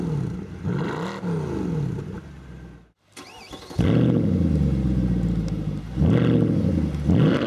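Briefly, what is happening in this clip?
Mercedes-Benz C63 AMG W204's 6.2-litre V8 revved in repeated blips, its pitch rising and falling each time. First come three revs through the stock exhaust.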